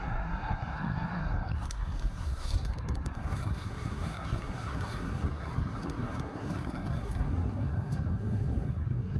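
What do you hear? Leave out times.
Wind buffeting a body-worn action camera's microphone, a loud, steady low rumble.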